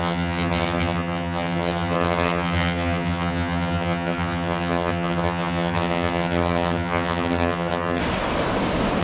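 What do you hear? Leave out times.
Airbus airliner's jet engines on landing approach passing close by.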